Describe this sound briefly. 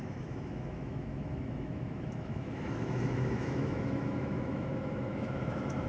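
Semi truck's diesel engine and road noise droning steadily inside the cab while cruising.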